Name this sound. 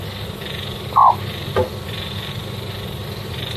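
chicken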